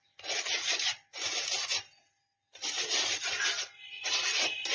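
Round cracker biscuits being crushed into crumbs under the base of a steel bowl, ground and scraped against a tray in about four strokes, with a short pause a little before the middle.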